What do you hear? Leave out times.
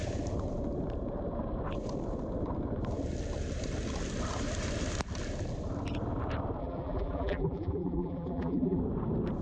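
Motorcycle riding a wet dirt track: a steady low engine and wind rumble on the microphone.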